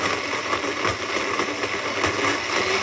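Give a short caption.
Blendtec blender running on a timed cycle, blending frozen kale, mango and banana in coconut milk: uneven.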